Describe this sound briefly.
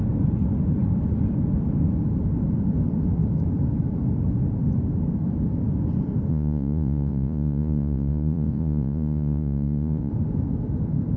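Loud, steady rumble inside an airliner cabin as the jet rolls out and slows on the runway after landing.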